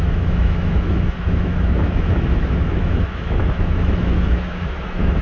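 In-cabin sound of a 2014 Mitsubishi Mirage's three-cylinder engine pulling at about half throttle through its replacement CVT, holding a steady drone near 2500 rpm while road speed climbs, without surging. Heavy wind noise on the microphone and road noise run underneath.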